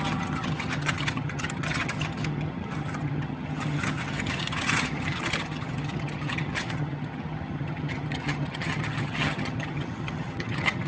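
Baking paper rustling and crinkling in irregular bursts as it is lifted to roll up a sponge cake, over a steady low hum.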